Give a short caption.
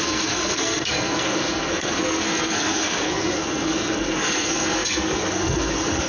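Masala gravy sizzling on a large flat tawa as a slotted metal spatula stirs paneer cubes through it, with a few sharp clicks of the spatula against the griddle.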